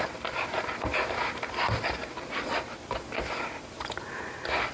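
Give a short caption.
Hands kneading soft pretzel dough in a glass mixing bowl: irregular soft squishes and slaps, with a few sharper knocks against the bowl.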